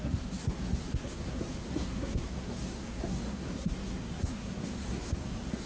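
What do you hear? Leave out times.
Dry-erase marker writing on a whiteboard: irregular short squeaks and light taps of the tip against the board as letters are drawn, over a steady low hum.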